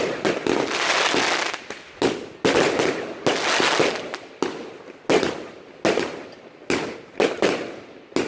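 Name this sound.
firework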